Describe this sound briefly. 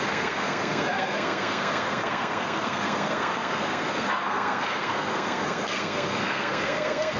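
Steady din of a youth ice hockey game in a rink: skates and sticks on the ice, with voices calling out now and then.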